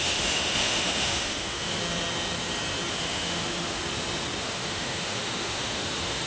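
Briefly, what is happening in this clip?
Angle grinder with a 4-inch cutoff wheel cutting through a Warp 11 electric motor's spinning shaft, a steady high grinding whine.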